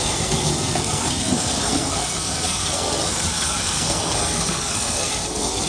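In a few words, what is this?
water spray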